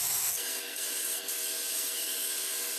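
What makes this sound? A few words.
spray gun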